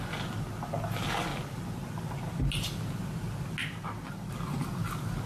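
Sipping a drink through a straw from a plastic cup, with soft mouth sounds. Then the cup is set down on the table with a knock about two and a half seconds in, and a sharp click follows about a second later.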